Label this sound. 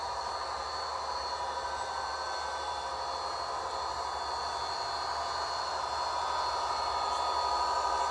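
model train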